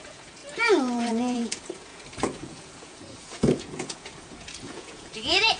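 Two short wordless vocal sounds. The first comes about a second in, falls and then holds; the second, near the end, rises and falls. A few sharp knocks fall between them.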